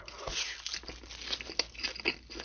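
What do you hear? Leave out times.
Close-miked eating sounds.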